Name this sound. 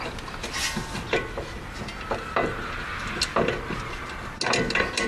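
hand tools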